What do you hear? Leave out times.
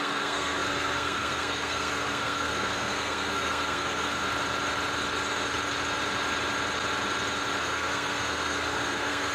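Milling machine running steadily as an end mill takes a cleanup pass along a slot in a metal part under slow power feed, a steady whine over cutting noise.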